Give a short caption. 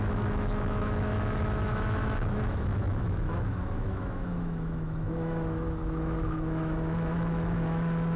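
Spec Miata's 1.8-litre four-cylinder engine running hard under race load.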